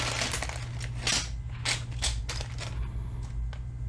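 Small plastic zip-lock bags of Lego pieces crinkling as a hand sorts through them, with sharp clicks of the plastic bricks inside. The loudest click comes just over a second in, and the handling thins out after about three seconds.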